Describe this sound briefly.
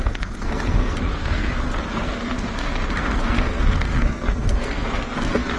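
Riding noise from a 2017 Kona Honzo hardtail mountain bike rolling along a dirt singletrack: wind rumbling on a chest-mounted action camera's microphone, with tyre noise and small clicks and rattles from the bike.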